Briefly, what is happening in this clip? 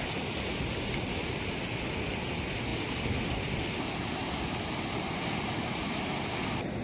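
Steady rushing of water, a dense even hiss with no distinct drops or strokes. Its tone changes abruptly several times.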